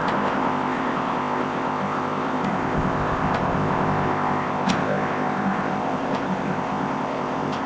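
Steady vehicle traffic noise, with a few faint clicks.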